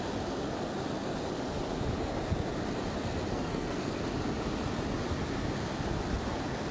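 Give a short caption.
Loud, steady rushing roar of a waterfall, an even wash of falling water without gusts, cutting in and out abruptly.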